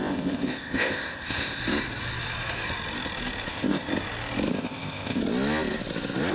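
2017 KTM 250 EXC two-stroke single-cylinder enduro engine being ridden on a dirt trail, its revs rising and falling repeatedly with throttle and gear changes. The biggest rev swell comes about two-thirds of the way through, over knocks and rattle from the bike on rough ground.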